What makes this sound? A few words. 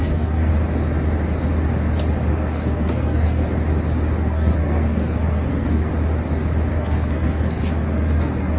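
chirp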